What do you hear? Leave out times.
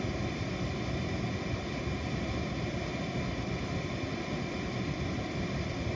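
Air conditioner running steadily: an even low rush of air and motor noise, with faint constant tones above it.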